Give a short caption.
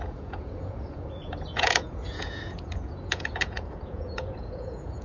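Scattered faint clicks and light knocks of a plastic engine air filter cover and its wing nut being handled and seated by hand.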